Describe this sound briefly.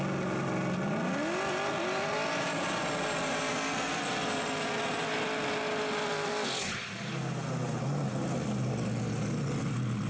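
Drag-racing Chevy S-10 pickup engines running loud and revving in three spliced clips.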